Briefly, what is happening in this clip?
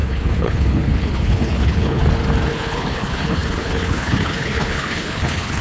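Road traffic on a snow-covered street: a steady low rumble.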